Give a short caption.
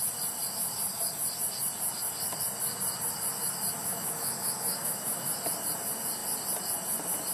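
Background chorus of singing insects: a high, rapidly pulsing chirr that keeps on without a break, with a fainter thin steady trill from another insect that comes and goes.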